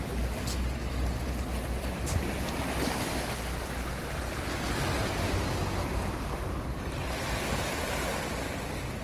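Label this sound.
ocean waves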